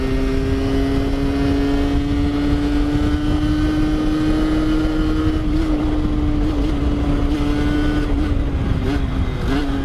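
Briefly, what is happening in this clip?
Rieju MRT 50's two-stroke 50 cc engine running on the move, with wind noise on the microphone.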